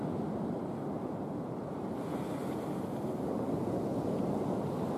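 Steady rushing noise of surf, with wind buffeting the microphone.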